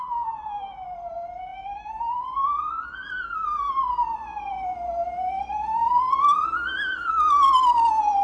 Sint-Jans-Molenbeek, Belgium - Verheydenstr walk1 close siren, trains
Start of a walk along exploring the Verheyden street to Jacque Brel station soundscape. In this place I'm leaning against a wall with the sounds of the Weststation mid distance. A close siren (ambulance) passes by and 2 train. A tram faintly tings.
Anderlecht, Belgium, 15 October